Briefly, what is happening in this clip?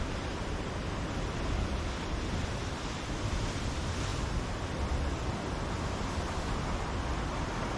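Ocean surf breaking on a rocky lava shoreline.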